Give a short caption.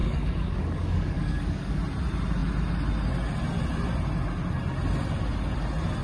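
Suzuki Mehran's small three-cylinder petrol engine running and being revved as the accelerator pedal is pumped, heard from inside the cabin.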